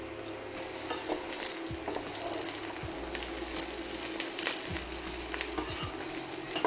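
Sliced champignon mushrooms sizzling in hot olive oil in a non-stick pot, stirred with a wooden spatula that scrapes and taps against the pan every second or so, over a steady low hum.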